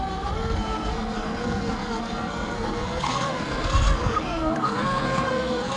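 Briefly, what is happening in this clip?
RC4WD Trail Finder 2 scale crawler's electric motor and two-speed gearbox whining, the pitch rising and falling with the throttle as the truck scrabbles over mud and rocks.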